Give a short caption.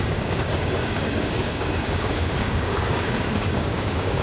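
Freight train's tank cars and covered coil cars rolling past close by: steel wheels running over the rails in a loud, steady rumble.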